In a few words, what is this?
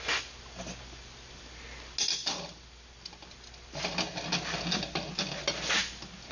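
metal rod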